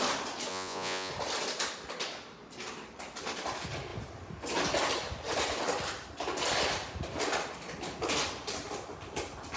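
Crumpled plastic water bottle being chewed and pushed around a tile floor by a beagle. It makes irregular bursts of crackling, crunching plastic and scraping on the tiles.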